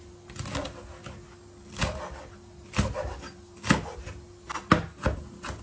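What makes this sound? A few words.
kitchen knife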